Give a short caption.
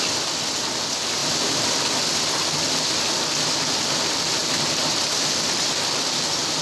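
Heavy rain falling hard, a steady dense hiss of drops splashing on a wet surface.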